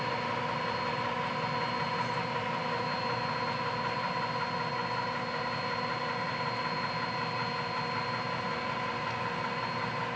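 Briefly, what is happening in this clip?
HO scale model coal train running on the layout: a steady mechanical hum with several constant tones.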